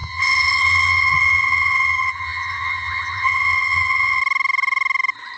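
Recorded call of a banded rubber frog played through a phone's speaker: two long, steady whirring trills of about two seconds each. A short thump comes just before the first trill.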